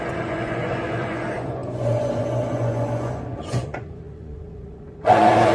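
Cricut Maker cutting machine running steadily as it finishes cutting an iron-on transfer on its mat. The sound stops about three and a half seconds in. Near the end comes a short, louder run of its rollers as the cut mat is fed back out.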